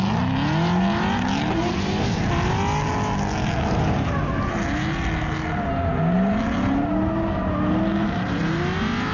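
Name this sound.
car engine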